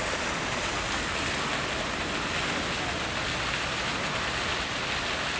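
Steady, even outdoor rushing noise with no rhythm or pitch, at a constant level.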